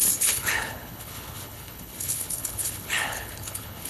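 Metal tire chain links clinking and rattling as the chain is pulled tight on the wheel, loudest within the first second, with fainter clinks a little after two seconds. A short softer sound about three seconds in.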